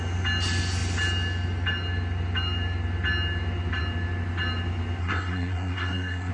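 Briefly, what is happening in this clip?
Metrolink diesel locomotive's engine running with a steady low drone.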